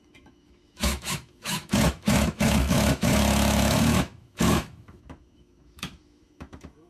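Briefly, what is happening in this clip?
Cordless drill driving a screw up through a metal shelf bracket into the shelf: several short trigger pulses.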